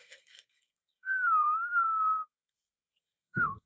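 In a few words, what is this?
whistling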